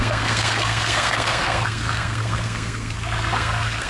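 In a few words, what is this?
waves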